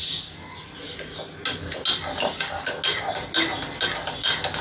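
Metal spoon stirring water in a ceramic mug, clinking against the mug's sides in quick, irregular clinks that pick up about one and a half seconds in.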